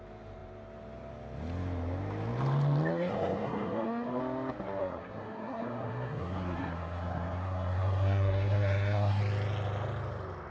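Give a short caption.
A BMW M car's engine and exhaust accelerating hard, the pitch climbing in two pulls that each end in a sudden drop.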